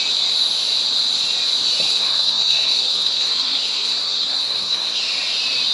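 Insects droning in a steady, high-pitched, unbroken buzz.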